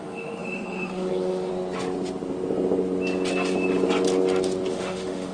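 Bumblebee buzzing close by: a steady low drone that grows louder from about two and a half seconds in, with a few sharp clicks in the middle.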